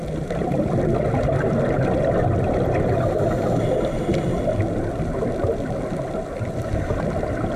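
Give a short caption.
Steady low rushing of water picked up by a camera underwater, even throughout with no distinct clicks, bubbles or calls.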